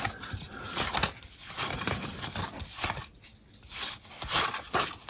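A trading-card pack's wrapper being torn open and crinkled: a string of soft, irregular rips and rustles.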